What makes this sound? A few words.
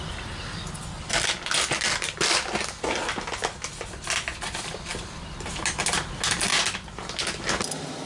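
handled parts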